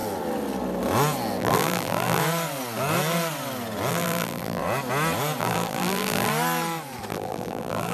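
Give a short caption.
Two 1/5-scale FG Sportline Mini 510 4WD RC cars with Zenoah 26cc two-stroke petrol engines running on a track. The engines rev up and down over and over, and the two engine notes overlap.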